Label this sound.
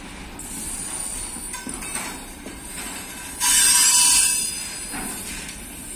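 freight train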